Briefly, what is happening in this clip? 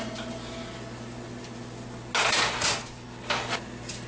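Sharp metal clanks and knocks, about a dozen in all, as a foil-lined baking pan is taken out of the oven, set on the stovetop and handled with metal tongs.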